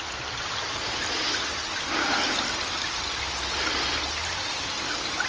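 Shallow stream water trickling and rushing steadily over rocks.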